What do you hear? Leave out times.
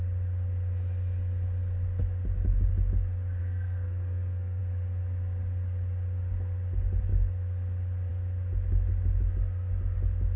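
A steady low hum.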